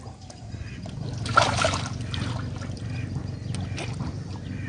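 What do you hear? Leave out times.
Hands splashing and sloshing in shallow muddy water while catching a catfish by hand, with four louder splashes.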